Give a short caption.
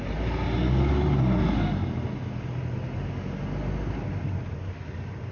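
Motorhome engine and road noise while driving.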